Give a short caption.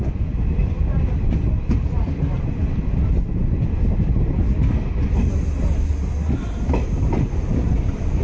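Indian Railways passenger coach running on the track, heard from its open window: a steady low rumble of wheels on rails with frequent clicks over the rail joints.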